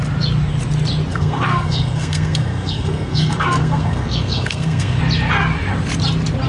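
Chickens clucking, a string of short calls repeating every half second or so, over a low steady hum.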